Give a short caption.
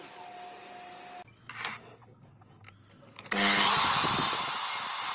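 Table saw running with a steady hum, its blade cutting a wooden block in a regular run of short passes, each pass a louder surge of sawing.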